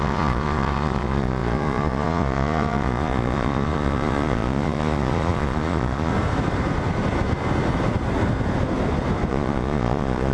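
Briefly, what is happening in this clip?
Motorcycle engine at speed on a race track.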